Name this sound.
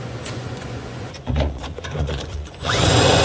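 drill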